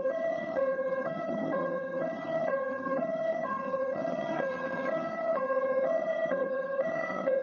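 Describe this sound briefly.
Indonesian railway level-crossing alarm sounding its standard fast two-tone warning, two pitches alternating rapidly and evenly: the barriers are down for an approaching train.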